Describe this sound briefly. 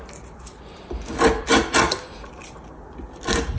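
Drawknife shaving a wooden spindle end into a tapered tenon: quick pulls in bunches of several strokes, with short pauses between the bunches.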